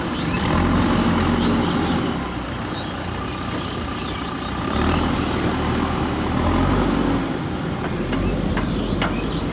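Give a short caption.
JCB backhoe loader's diesel engine running, its level rising and falling as the machine works soil.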